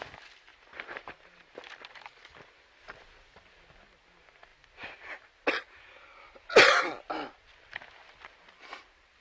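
Footsteps and brush rustling on a rocky, grassy slope, scattered short scuffs and clicks, with a loud short burst like a cough about six and a half seconds in and a shorter one right after.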